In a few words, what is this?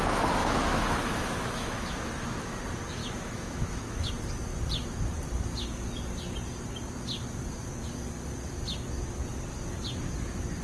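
house sparrow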